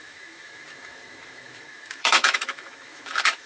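A few sharp clicks, a quick cluster just under two and a half seconds in and two more near the end, as the second burner of a two-burner gas stove is lit, with a faint steady high tone underneath. The burners lighting show gas getting through the newly installed 12 V solenoid valve.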